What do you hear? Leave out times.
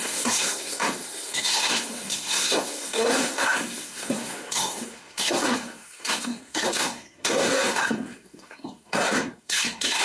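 A spatula scraping and knocking around an aluminium pressure cooker as yogurt is stirred into a frying prawn masala, over a sizzle.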